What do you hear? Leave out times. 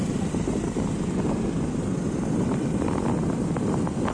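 Steady wind rush and low rumble on the microphone of a motor scooter riding along a road, with the scooter's running and road noise mixed in.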